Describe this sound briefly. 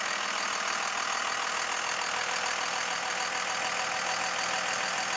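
A 1999 Dodge Ram 3500's 5.9-litre Cummins inline-six turbo diesel idling steadily, with no revving.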